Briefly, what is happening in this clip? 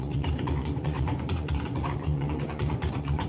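Continuous fast typing on a Tecware Phantom TKL mechanical keyboard fitted with Outemu Silent Grey silent tactile switches, foam-dampened case and lubed stabilizers: a dense run of soft, muffled key strikes.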